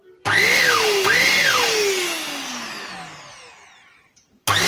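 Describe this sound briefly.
smarock S10 Pro 500 W handheld mattress vacuum switched on: its motor whine comes up, is cut and restarted almost at once.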